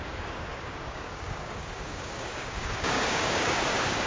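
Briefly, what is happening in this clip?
Sea surf breaking and washing in, a steady rush of water noise with wind rumbling on the microphone.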